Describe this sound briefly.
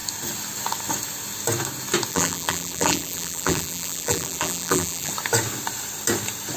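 A metal spoon stirs onions, spices and chilli powder frying in oil in a kadai, scraping and knocking against the pan over a faint sizzle.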